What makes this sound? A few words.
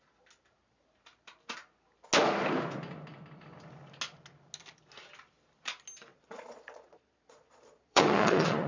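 pistol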